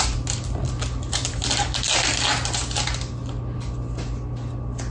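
Foil booster-pack wrapper crinkling as a trading-card pack is torn open and the cards are pulled out: a run of sharp crackles, loudest about two seconds in, that dies down after about three seconds to a few faint clicks of the cards being handled.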